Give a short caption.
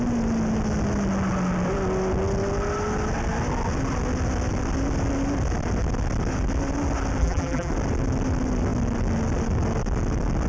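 Onboard sound of a Legend race car's Yamaha 1250 cc four-cylinder motorcycle engine running hard at a nearly steady pitch.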